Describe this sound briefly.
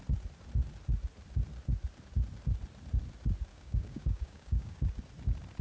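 Human heartbeat with a third heart sound (S3) in each cycle, heard as a steady, regular run of low thuds.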